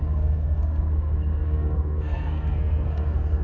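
Steady low rumble of motor traffic, with a constant engine drone.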